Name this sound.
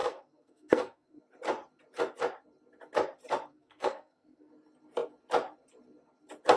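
spatula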